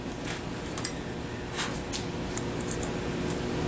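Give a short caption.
A few short metallic clicks and taps from a small open-end wrench working the brass main jet of a carburetor, spaced irregularly over a steady background hum.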